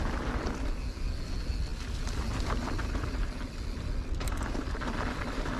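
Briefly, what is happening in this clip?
Mountain bike rolling down a dry dirt and gravel trail: tyres rumbling over the dirt, with many small rattles and knocks from the bike over bumps and wind buffeting the microphone.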